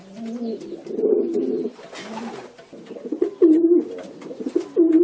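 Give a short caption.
A flock of domestic fancy pigeons cooing, several birds at once in overlapping, repeated low coos with no break. A few brief clicks or knocks sound over them.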